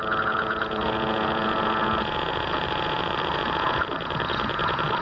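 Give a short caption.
Radio-controlled scale model fishing boat's motor and drive running steadily under way, heard close from a camera on its deck, as a fine, fast pulsing hum.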